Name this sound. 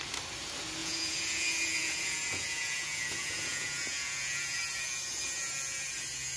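power tool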